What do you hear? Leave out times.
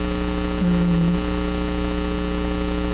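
Steady electrical mains hum with a faint high whine, running evenly through the recording.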